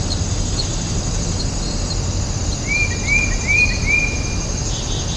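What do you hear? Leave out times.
A faint, steady high-pitched drone of insects.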